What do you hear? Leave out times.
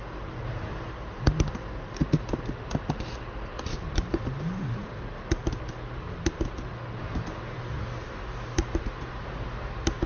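Keystrokes on a computer keyboard: scattered, irregular taps and short runs of key presses over a steady low hum.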